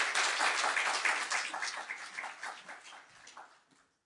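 Audience applauding at the end of a talk, loudest at first and dying away toward the end.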